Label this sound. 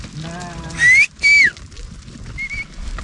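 whistle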